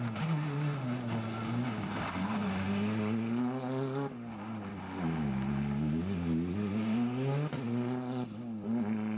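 Hyundai i20 rally car's turbocharged engine revving hard on a stage. The revs drop and waver around the middle as it slows for a tight turn, then climb sharply again as it accelerates away.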